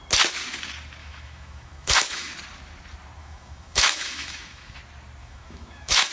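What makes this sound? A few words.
rifle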